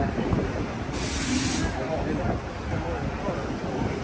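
Street ambience: faint voices of passers-by over a low rumble of traffic, with a short hiss lasting under a second about a second in.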